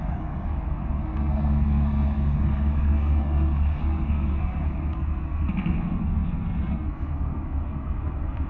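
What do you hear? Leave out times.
Steady low rumble of a car's engine and road noise heard from inside the moving car, with an engine hum that rises and falls slightly.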